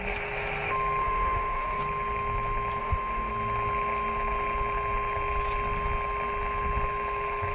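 Emergency Alert System alert tone heard over AM radio: a single steady, unbroken tone starts about half a second in and holds, sounding a severe thunderstorm warning. It sits over crackly AM static and a steady low hum.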